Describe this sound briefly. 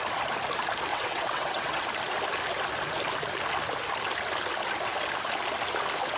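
Shallow rocky stream rushing and splashing over boulders: a steady, even rush of water with no change in level.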